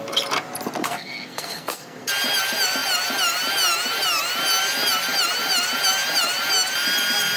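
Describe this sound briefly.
Handheld electric power tools working wood. Clicks and knocks come first.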